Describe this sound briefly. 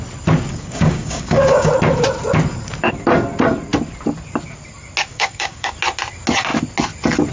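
Kitchen utensils knocking during food preparation: irregular sharp strikes and clatter.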